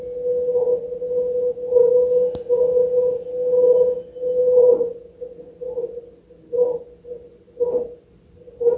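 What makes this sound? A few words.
meditation tone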